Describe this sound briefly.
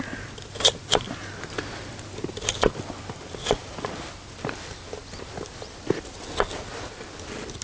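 Kitchen knife cutting lotus root into chunks on a wooden cutting board, the blade knocking sharply on the board about a dozen times at an uneven pace.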